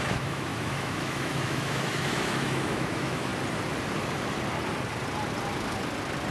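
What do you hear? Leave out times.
Street traffic: a steady wash of motorbike and vehicle engines running.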